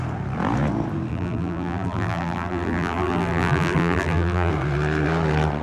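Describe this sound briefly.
Motocross dirt bike engines revving, the pitch rising and falling with the throttle.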